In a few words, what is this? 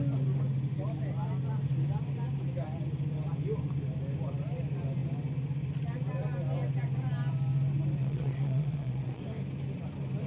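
car engine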